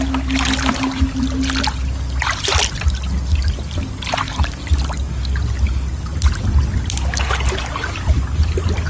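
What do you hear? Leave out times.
Shallow creek water sloshing and trickling as a person wades and works a PVC pipe fish trap in it by hand, with irregular small splashes and knocks, over a low steady rumble.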